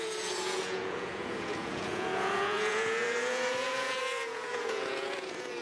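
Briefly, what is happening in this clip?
Several J-GP2 road-racing motorcycles running hard through corners. Their engines fall and rise in pitch over and over as the riders brake, shift and accelerate, with the tones of different bikes overlapping as they pass.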